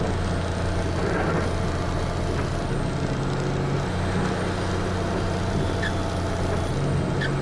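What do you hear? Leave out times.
Western Star semi truck's diesel engine running steadily in third gear direct, fully loaded, on a downhill, heard from inside the cab.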